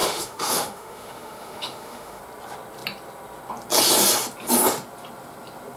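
A person slurping curry rice off a spoon as each spoonful goes into the mouth: two pairs of short, hissy slurps about four seconds apart, with faint clicks of spoon and chewing between.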